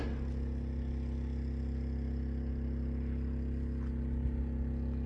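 An engine running at a steady idle, a constant low hum that does not change in pitch.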